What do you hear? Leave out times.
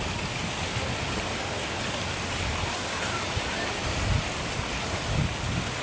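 Steady rushing of water from a small waterfall pouring into a pool, with uneven low rumbles mixed in.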